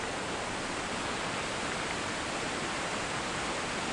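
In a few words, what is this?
waterfall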